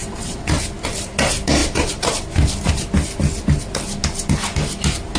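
Bare hands patting and pressing a raw ground-meat meatloaf mixture into shape on a wooden cutting board: a dozen or so soft, irregular pats.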